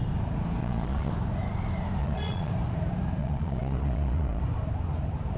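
Motorcycle riding slowly in light traffic, heard from a helmet-mounted camera: a steady low rumble of engine and wind buffeting on the microphone. A short high tone sounds about two seconds in.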